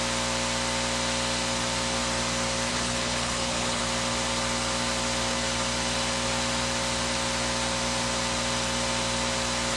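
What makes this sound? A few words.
mains hum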